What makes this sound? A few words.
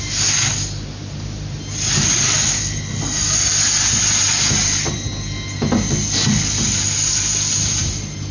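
toy motor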